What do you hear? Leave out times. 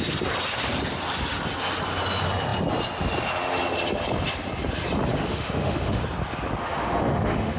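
Cessna 525 CitationJet's twin Williams FJ44 turbofans whining as the jet passes on landing.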